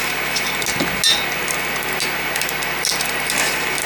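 A few sparse metallic clicks and ticks as pliers grip and work at the metal can of a small car sensor module, with one sharper click about a second in.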